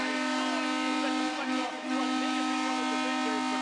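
Arena goal horn sounding a long, loud, steady blast with a brief break about two seconds in, over a cheering crowd: the signal of a home-team goal.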